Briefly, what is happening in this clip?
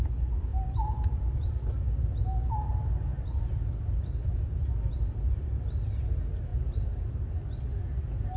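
Forest ambience of insect and bird calls.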